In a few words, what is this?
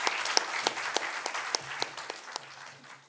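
applause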